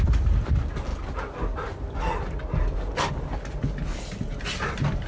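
Dogs panting, with a few sharp clicks and a low rumble in about the first second.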